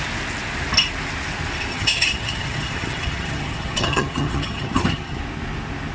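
Sliced potatoes sizzling steadily in oil and water in a stainless steel pan. Sharp clinks come about a half and one and a half seconds in, then a cluster between three and a half and four and a half seconds in as a glass lid is set down on the pan's rim.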